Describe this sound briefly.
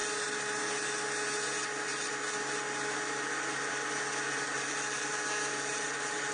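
TIG welding arc on an aluminium cylinder head, a steady buzz and hiss as filler is laid in to build up a worn-through spot.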